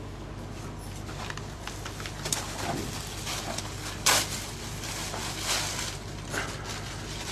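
Cloth rustling and being handled as a folded suit is opened out on a counter, in short scuffs from about two seconds in, the loudest about four seconds in. A steady low hum lies under it.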